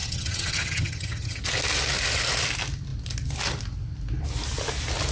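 Crinkling and rustling of the white wrapping around a rolled diamond painting canvas as it is handled and opened, coming in irregular bursts with short quiet gaps.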